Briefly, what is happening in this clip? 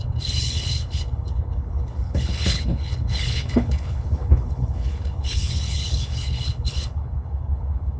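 Cleaning rod with a .22 tip being pushed and pulled through the stainless barrel of a Marlin 795 .22 LR rifle, a rasping rub with each stroke, repeated in uneven strokes with short pauses, over a steady low hum.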